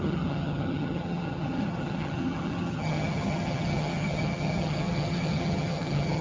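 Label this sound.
airliner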